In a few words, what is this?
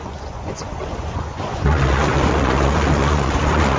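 dinghy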